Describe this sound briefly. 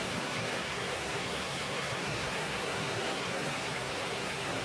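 River water rushing over a low stone weir in a steady, loud wash of white water.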